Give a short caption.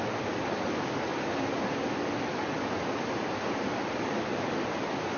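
Fast, muddy river rushing through rocky rapids: a steady, loud rush of water.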